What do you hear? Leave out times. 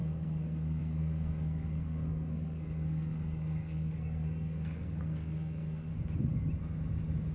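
An engine running steadily with a low, even hum.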